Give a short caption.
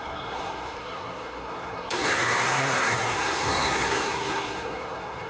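Austin Mini Cooper S race car: a door shuts with a thud and switches click.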